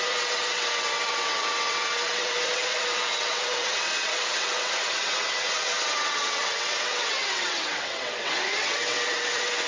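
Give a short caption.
Corded electric chainsaw running at a steady high whine while cutting wood, its pitch sagging each time the chain bites in under load.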